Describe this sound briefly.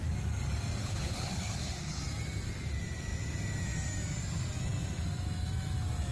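Small toy quadcopter drone hovering low, its four electric motors and propellers whining in several pitches that waver up and down as the motors speed up and slow down, over a low rumble.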